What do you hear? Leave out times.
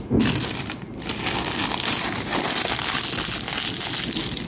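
Plastic packaging crinkling and rustling in irregular bursts as a fountain pen in a clear plastic sleeve is put back into its cardboard box and the box is wrapped.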